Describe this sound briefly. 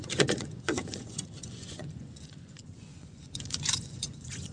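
Scattered small clicks, taps and rustles of fishing gear being handled in a small boat as a handline spool is taken up.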